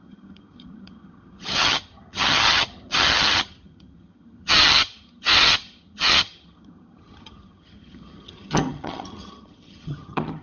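Compressed-air blow gun hissing in six short bursts into the inlet fitting of an antique oil pressure gauge, to test whether the gauge needle moves under air pressure. Two shorter, sharper handling knocks follow near the end.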